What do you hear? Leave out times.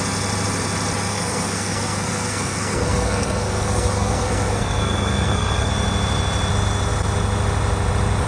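Turbocharged diesel engine of a heavy 8x8 bridge-laying truck running steadily with a deep hum, its sound changing abruptly several times.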